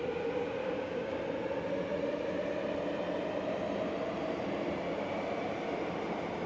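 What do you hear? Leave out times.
Metro train pulling out of the station platform.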